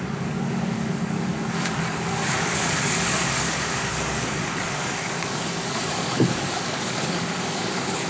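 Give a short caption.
Vehicle engine running, heard from inside the cab, while the tyres push through floodwater.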